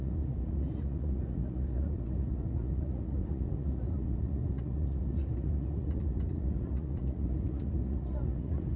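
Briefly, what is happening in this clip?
Cabin noise of an Airbus A321neo on final approach: a steady low rumble of airflow and the Pratt & Whitney geared turbofan engines.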